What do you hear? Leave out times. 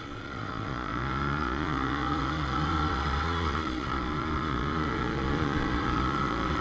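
Motorcycle engine under way.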